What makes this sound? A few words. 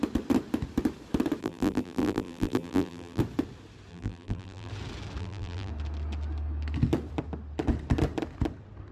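fireworks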